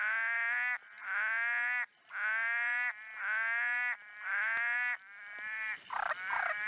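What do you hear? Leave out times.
Tree frog calling.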